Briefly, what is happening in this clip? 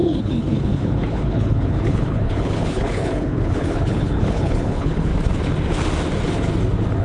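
Orion 05.501 CNG transit bus engine accelerating through its gears.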